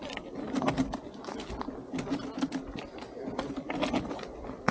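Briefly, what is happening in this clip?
Footsteps scuffing and crunching on a dirt and gravel hiking trail.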